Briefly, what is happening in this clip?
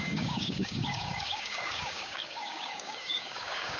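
Waterhole ambience of many birds calling and chirping.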